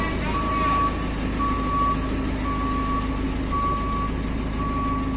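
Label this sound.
forklift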